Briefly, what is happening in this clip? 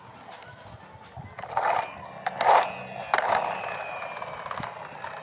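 Plastic toy fire truck's friction motor being revved by hand.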